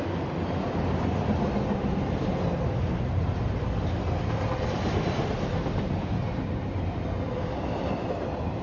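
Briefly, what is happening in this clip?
Double-stack intermodal freight train's well cars rolling past at speed: steady noise of steel wheels running on the rails.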